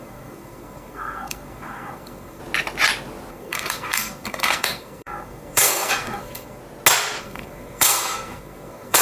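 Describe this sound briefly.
.177 pre-charged pneumatic air rifle: a few clicks as the action is worked.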